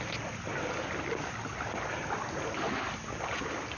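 Calm seawater lapping gently against shoreline rocks, a steady soft wash with a few faint knocks and scuffs.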